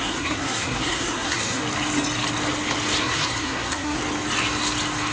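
Thin tomato-and-milk gravy simmering in a nonstick kadai, with a steady wet bubbling hiss and a spatula stirring through it. A steady low hum runs underneath.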